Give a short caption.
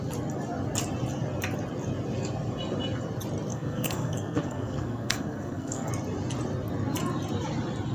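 Chewing, and the soft squish of fingers working flatbread into chana dal and bottle gourd on a plate, with a few short sharp clicks along the way over steady background noise.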